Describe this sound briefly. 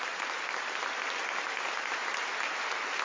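Audience applauding in a large chamber.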